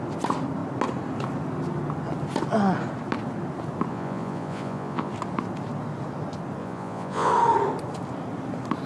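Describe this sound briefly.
Tennis ball against a racket and a wall in a steady rally.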